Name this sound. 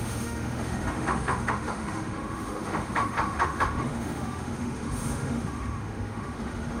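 garbage truck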